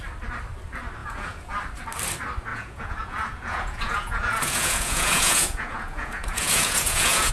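Ducks quacking repeatedly while water is poured into a basin and wet feed mash is squelched and kneaded by hand, the pouring and mixing loudest about four and a half and six and a half seconds in.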